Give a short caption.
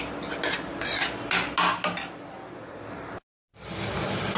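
A steel spoon stirring whisked yogurt in a steel bowl, clinking against the sides in uneven strokes.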